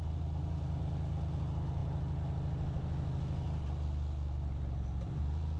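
Ducati Monster's V-twin engine running steadily at a cruise, heard from the rider's camera with road and wind noise over it; the note briefly changes about four and a half seconds in.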